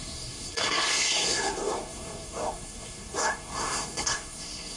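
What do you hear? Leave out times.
A cooking utensil scraping and clinking against a pan as peanuts are stirred.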